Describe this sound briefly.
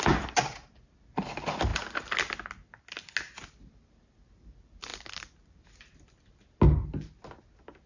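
Shopping packaging being handled: plastic wrap and a paper bag crinkling and rustling, with thunks as packs and a boxed kitchen scale are set down on a table, in short separate bursts.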